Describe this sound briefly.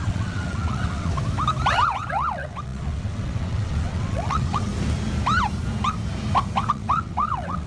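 Police sirens on a passing motorcycle escort, several at once.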